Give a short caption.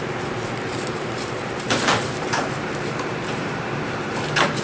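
Metal tongs, scissors and utensils clinking and clattering against a wire cooling rack.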